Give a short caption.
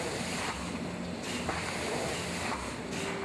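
Polythene bag-making machinery running.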